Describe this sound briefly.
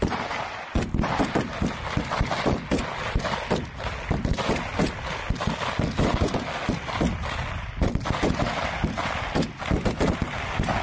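Rifle gunfire on a firing range: many shots in rapid, uneven succession, some overlapping, from prone shooters.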